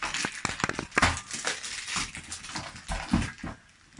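Hard plastic toy train track pieces clicking and knocking together as they are handled, over the crinkle of a plastic parts bag. A louder sharp knock comes near the end.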